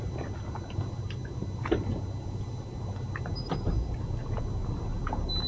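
A steady low rumble under scattered light knocks and clicks from a line being hauled and footsteps on a fibreglass boat deck.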